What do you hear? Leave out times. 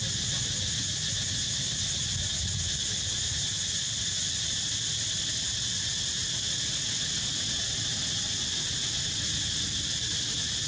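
Loud, steady, high-pitched insect chorus buzzing without a break, with a low rumble underneath.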